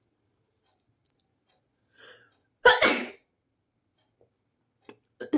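A woman sneezing twice, set off by tickling her nose with a chili: a short breath in, then a loud sneeze about two and a half seconds in, and a second, shorter sneeze near the end.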